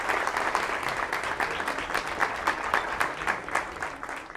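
Audience applauding: many hands clapping at once, steady and then fading out near the end.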